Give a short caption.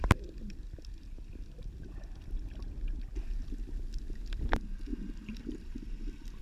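Muffled underwater sound picked up by a camera held under the sea surface: a low rumbling gurgle of moving water, broken by a few sharp clicks and knocks.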